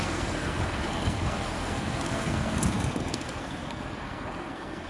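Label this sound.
tractor engine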